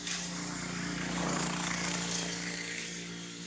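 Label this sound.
engine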